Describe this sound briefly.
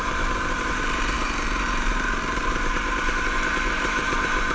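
Honda CR250R two-stroke single-cylinder dirt bike engine running under way.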